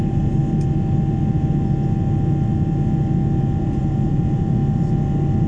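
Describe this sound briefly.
Steady noise of an airliner's jet engines heard inside the cabin at a window seat beside the engine: a low hum with a steady whining tone over it.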